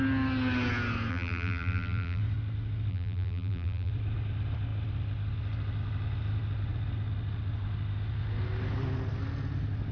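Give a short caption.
Snowmobile engine running steadily at trail speed.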